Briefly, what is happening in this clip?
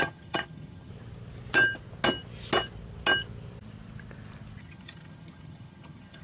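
Knife chopping on a wooden chopping board: about a dozen sharp chops in uneven groups, some with a short metallic ring from the blade.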